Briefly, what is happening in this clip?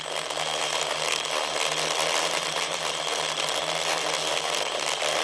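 FPV drone's motors and propellers running with a steady, loud buzzing whine, heard from the camera on board; the pitch wavers a little with the throttle.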